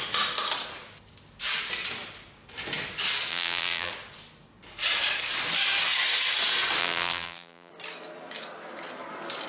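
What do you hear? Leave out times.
Green reed canes being stripped and cut: rasping scrapes in short bursts.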